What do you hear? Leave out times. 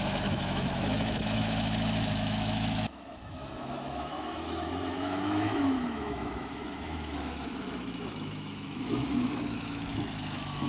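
Toyota Hilux's turbocharged 22R four-cylinder engine running at a low steady speed, with a few brief blips of the throttle that rise and fall in pitch.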